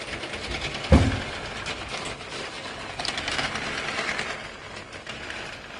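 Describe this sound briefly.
HO scale model diesel locomotives rolling along sectional track: small electric motors running with a rapid rhythmic clatter of wheels over the rail joints.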